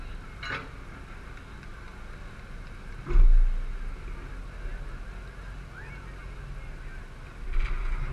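Nissan Titan's VK56 5.6-litre V8 idling, heard through a hood-mounted camera, a steady low rumble. A few sudden low thumps break in, the loudest about three seconds in.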